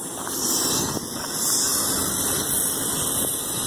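Steady low background rumble of outdoor ambience, with a few faint clicks.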